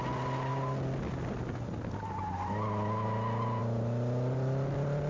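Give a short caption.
Nissan 240SX engine revving up and falling back again and again while driven hard, heard from inside the car.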